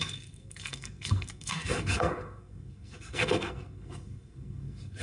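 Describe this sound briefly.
A metal spoon mashing and stirring avocado in a ceramic bowl: irregular scrapes and clinks against the bowl, some strokes louder than others.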